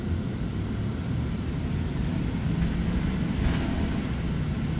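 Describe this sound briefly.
Cabin noise aboard a Chevrolet 4500 ARBOC Spirit of Freedom minibus under way: a steady, low engine and road rumble.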